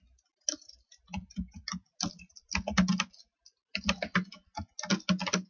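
Typing on a computer keyboard to enter a search: quick, irregular runs of keystrokes with short pauses between them.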